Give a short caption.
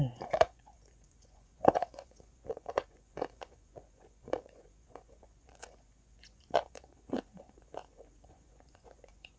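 Close-miked biting and chewing of calabash chalk (ulo, a kaolin clay) coated in a soft brown paste.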